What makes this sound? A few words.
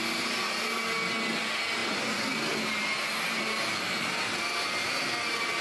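polisher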